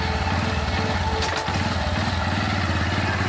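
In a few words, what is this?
motorcycle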